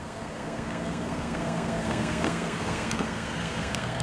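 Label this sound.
pickup truck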